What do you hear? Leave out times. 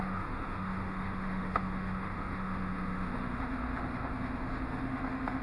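Ford Edge engine idling steadily in park, heard from inside the cabin.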